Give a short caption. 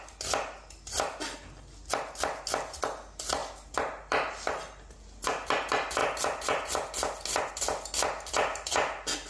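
Chef's knife chopping red onion finely on a plastic cutting board.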